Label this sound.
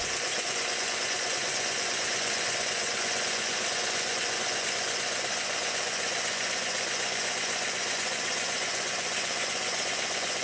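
model steam engine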